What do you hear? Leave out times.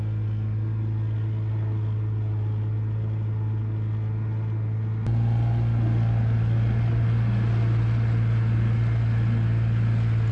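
Small boat's outboard motor running steadily underway, a low hum with a drone of overtones.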